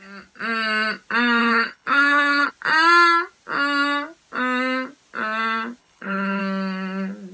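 A woman humming with a creak behind the hum, in short separate notes up and down a minor pentatonic scale, the last note held longer. This is a cord-closure exercise: the creak brings the vocal cords tightly together.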